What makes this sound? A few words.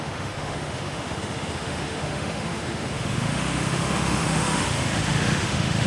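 motor vehicle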